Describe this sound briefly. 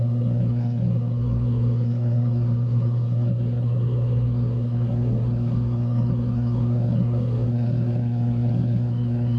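Light aircraft's piston engine and propeller droning steadily in flight, heard from inside the cabin, a deep even hum with no change in pitch.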